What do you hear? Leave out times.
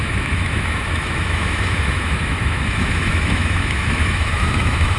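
Steady rush of airflow buffeting the microphone during parachute canopy flight.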